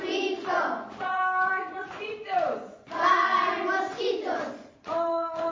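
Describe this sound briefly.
A group of children singing a rhythmic chant together with a woman, with hand claps keeping time.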